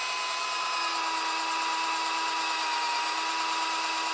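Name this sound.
cordless drill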